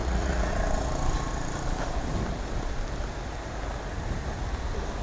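Strong storm wind buffeting the microphone: a loud, dense rush with a heavy low rumble and no letup.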